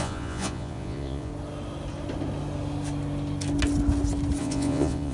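Clicks and knocks of test wires and a plastic connector plug being handled at a Miata's cooling-fan connector, the loudest about three and a half seconds in, over a steady low hum that starts about half a second in.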